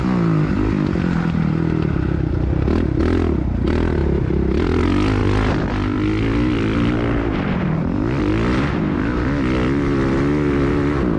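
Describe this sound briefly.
Motocross bike engine revving up and falling back again and again as it is ridden through gear changes, with noisy rushes mixed in.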